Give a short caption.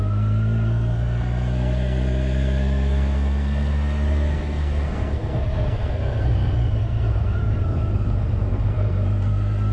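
Kawasaki Ninja 1000SX's inline-four engine pulling away and accelerating, its pitch climbing and falling with the throttle and gears.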